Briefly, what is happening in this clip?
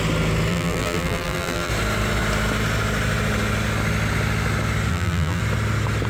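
Farm tractor engine running steadily as it pulls a train of hay wagons loaded with square bales.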